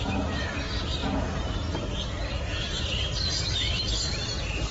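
Outdoor background noise with small birds chirping, mostly from about three to four and a half seconds in, over a steady low rumble.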